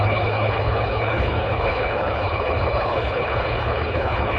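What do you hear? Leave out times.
Jet engines running at low power on the ground, a steady roar with a high whine over it that holds level throughout. The sound comes from the Antonov An-124's four Progress D-18T turbofans.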